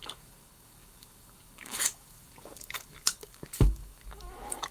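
A person drinking cider from an aluminium can: faint swallowing and mouth sounds, then a sharp knock with a low thud near the end as the can is lowered.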